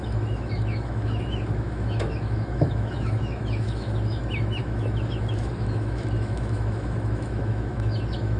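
Chicks peeping, with many short high chirps over a steady low hum. A single knock comes about three seconds in.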